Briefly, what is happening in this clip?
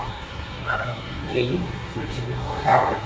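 A dog barking in short single barks, about ten in all at uneven intervals, over a steady low hum.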